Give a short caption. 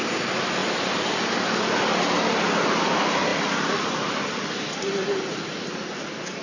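Outdoor ambience: a steady, high-pitched insect drone over a hiss, with faint background voices.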